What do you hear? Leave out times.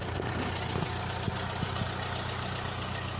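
1948 Ferguson TE20 tractor's four-cylinder gasoline engine running smoothly and steadily at low revs.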